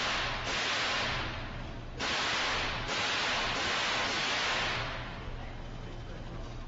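M16 rifle firing single 5.56 mm shots, about seven in all, at an uneven pace with a pause of about two seconds before the last. Each shot is a sharp crack that overloads the recording and rings on in the echo of the indoor range.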